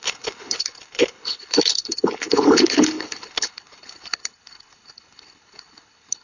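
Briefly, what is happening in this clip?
Metal hand tools clinking, rattling and scraping against the flywheel and its bolts on a 1928 Chrysler inline-six engine.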